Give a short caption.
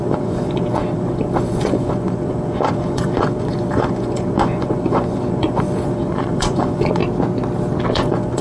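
Close-miked chewing of raw live small octopus (sannakji): irregular wet clicks and smacks of the mouth, over a faint steady hum.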